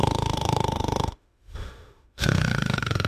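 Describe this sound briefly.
A man imitating a pug snoring at night.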